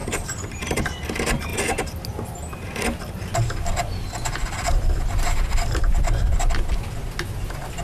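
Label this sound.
chisel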